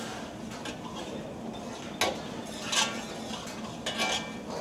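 Long metal ladle scraping and knocking against a large iron kadai as dal fry is stirred, with a few sharp clinks about two, three and four seconds in, over steady background noise.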